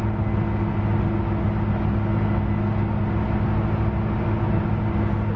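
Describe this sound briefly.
Tractor engine heard inside the cab, running at a steady working speed with an unchanging low hum as it pulls a grain cart beside a working combine.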